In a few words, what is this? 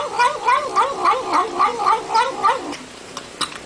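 cat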